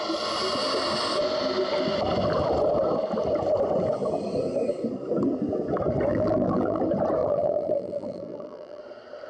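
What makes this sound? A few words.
explosion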